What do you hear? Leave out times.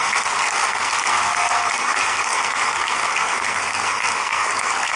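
Applause from a large audience, beginning abruptly and holding steady as a dense, even clapping.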